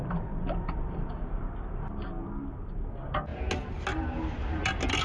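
Metal spoons clicking against steel sauce pots as chutney and sauce are ladled onto a plate of chaat: scattered light clicks, with sharper ones from about three and a half to five seconds in, over a low background hum.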